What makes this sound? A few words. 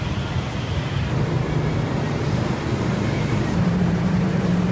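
traffic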